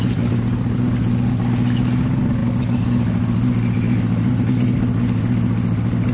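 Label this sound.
boat engine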